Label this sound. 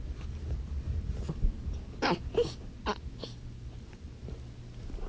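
puppy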